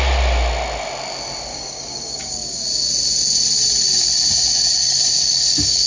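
Maxtor MaXLine Pro 500 7200 rpm hard drive spinning down: its hum stops about half a second in, then a faint whine falls steadily in pitch over the next few seconds as the platters slow. A thin, steady high-pitched hiss comes up in the second half.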